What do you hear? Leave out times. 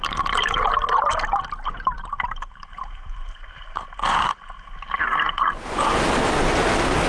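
Ocean surf washing against shoreline rocks.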